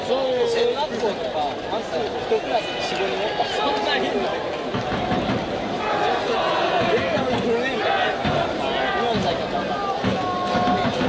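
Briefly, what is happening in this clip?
Stadium crowd chattering, many voices talking over one another with no single voice standing out.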